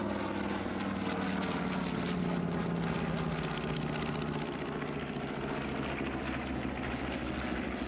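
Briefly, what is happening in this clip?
Piston-engined warbirds flying past.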